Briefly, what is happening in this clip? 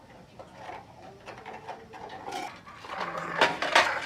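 Steel pots, plates and bowls clattering and clinking against each other as they are handled and washed.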